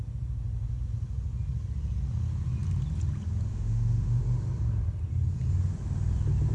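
Wind buffeting the camera's microphone: a loud, gusting low rumble that builds over the first few seconds.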